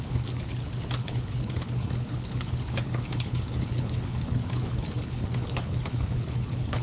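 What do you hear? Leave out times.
Steady ambient sound bed: an even rushing hiss with scattered sharp crackles at irregular moments, over a constant low hum.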